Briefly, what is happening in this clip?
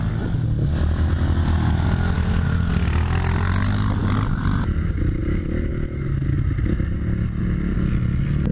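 Small children's motocross bikes running as they ride along a field track, heard from a camera mounted on a following bike, with wind and rattle on the microphone.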